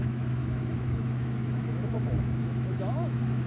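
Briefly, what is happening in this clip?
Steady low mechanical hum with faint voices in the background.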